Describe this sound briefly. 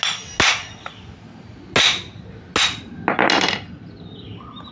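Steel hammer striking the yoke of a propeller shaft's universal (cross) joint, driving the bearing caps out to remove the joint.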